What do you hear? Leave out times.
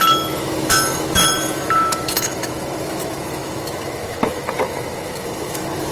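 Hammer blows ringing on a hot draft horseshoe on the anvil as it is flattened.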